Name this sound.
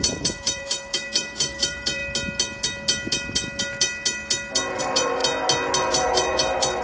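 crossing bell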